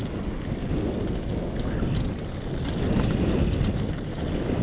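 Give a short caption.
Wind rushing over the microphone and the rumble and rattle of a downhill mountain bike rolling fast over a dirt and gravel trail.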